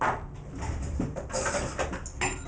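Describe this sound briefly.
Kitchen utensils and containers being handled.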